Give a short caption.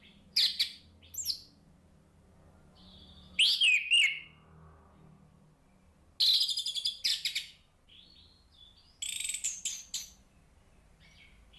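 Orange-headed thrush (anis merah) singing loudly and in full voice, in a dozen or so bursts of rich, varied whistled and chattering notes.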